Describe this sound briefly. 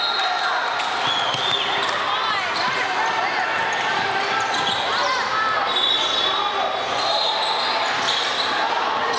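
Sound of a basketball game in a large gym: overlapping voices of players and spectators calling out, the ball bouncing on the hardwood, and several short high sneaker squeaks on the court.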